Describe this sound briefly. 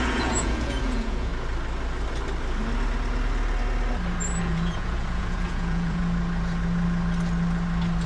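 New Holland 4030 tractor's diesel engine running, heard from inside the cab as the tractor drives.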